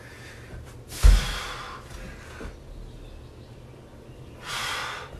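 A man breathing out hard twice while doing plank push-ups, about half a second in and again near the end. The first exhale begins with a sharp low thump.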